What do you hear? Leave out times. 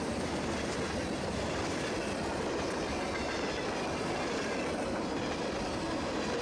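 Freight cars of a Norfolk Southern mixed freight train passing close at speed: a steady, loud noise of steel wheels running on the rails, with a faint wavering high-pitched ringing above it.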